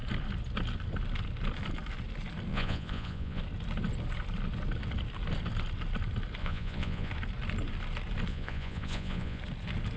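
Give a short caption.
Mountain bike rolling over a dirt and gravel track, its tyres crunching and crackling over stones and twigs with many small clicks. A constant low rumble comes from the bumps carried through the handlebar-mounted camera.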